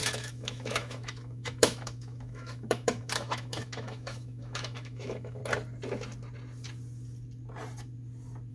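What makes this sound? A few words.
printer roller assembly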